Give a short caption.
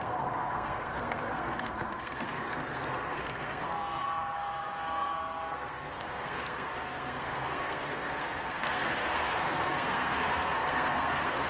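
O-gauge model train running on the track: a steady rolling rumble of wheels and motor with a thin whine.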